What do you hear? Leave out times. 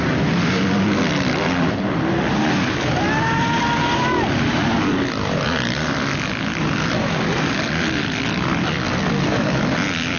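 Several motocross bike engines revving hard as bikes go through a dirt corner one after another. The pitch rises and falls continuously with overlapping engines, and there is no let-up.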